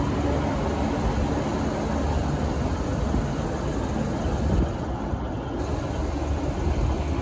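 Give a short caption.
V/Line VLocity diesel multiple unit pulling out and passing close by.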